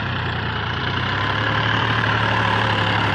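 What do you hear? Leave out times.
Tractor diesel engine running steadily under load while pulling a spring-tine cultivator through dry soil. Its pitch wavers slightly up and down.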